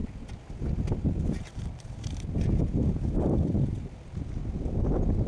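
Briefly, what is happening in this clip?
Wind gusting on the microphone.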